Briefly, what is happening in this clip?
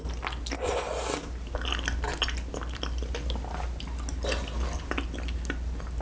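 Close-miked eating: slurping of flat glass noodles in a creamy rosé sauce and wet chewing, with a few loud slurps and many small mouth clicks.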